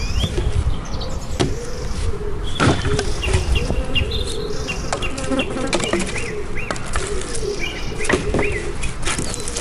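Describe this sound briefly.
Axe chopping dry branches on the ground.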